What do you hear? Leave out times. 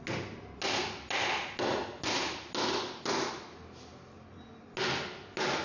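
Sharp knocks on a laminated wooden bed panel during assembly.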